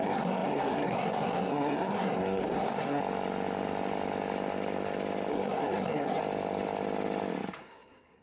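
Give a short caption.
McCulloch Mac 110 two-stroke chainsaw engine running loud with no bar or chain fitted.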